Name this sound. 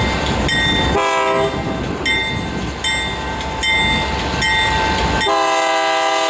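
train horn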